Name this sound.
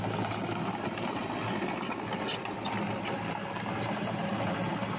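diesel engine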